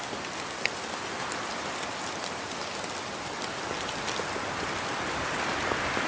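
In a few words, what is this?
rain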